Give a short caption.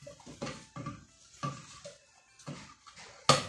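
Hands handling a Bluetooth speaker's circuit board and cylindrical casing: a string of irregular knocks, scrapes and rattles.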